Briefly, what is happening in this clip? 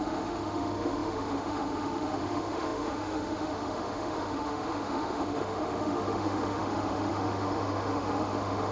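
Bench drill press running with a steady motor hum while its fine bit drills small side-marker dot holes into the edge of a guitar neck, at the seam of the ebony fretboard and maple neck.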